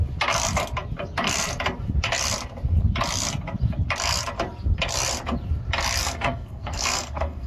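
Hand ratchet clicking in short bursts, about one stroke a second, as it turns down the threaded rod of a pivot bushing installer tool pressing a Meritor suspension pivot bushing into place. The turning is still real nice and soft: the bushing is going in without much resistance.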